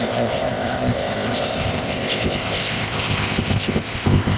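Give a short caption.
Propeller aircraft flying low past overhead.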